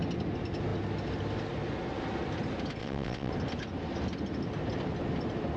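Inside a moving route bus: the engine's steady drone and road rumble, with frequent light rattles from the bus body.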